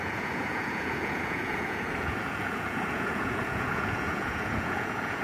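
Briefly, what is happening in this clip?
Water spilling over a low rock weir into a pond, a steady rushing splash.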